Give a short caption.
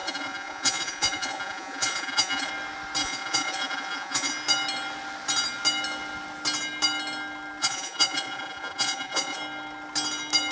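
Classic electric bell of a Czech VÚD level-crossing warning signal.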